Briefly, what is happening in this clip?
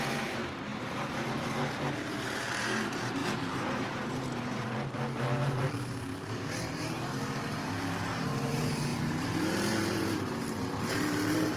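Monster truck engines running and revving as the trucks drive across the sand, the pitch rising and falling with the throttle.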